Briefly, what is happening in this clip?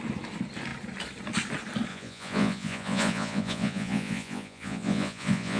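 Wet grated green corn being rubbed and pressed by hand through a mesh sieve: an irregular run of soft squishing and scraping strokes.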